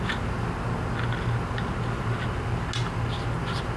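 Small metal clicks and taps of hose connection fittings being started by hand on an oil catch can, with one sharp, loud click about three seconds in. A low steady hum runs underneath.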